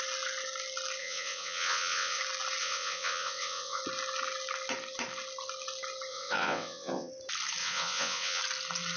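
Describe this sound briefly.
Soy-and-calamansi-marinated pork steaks sizzling steadily in hot oil in a frying pan, with a few light clicks of metal tongs as the meat is turned.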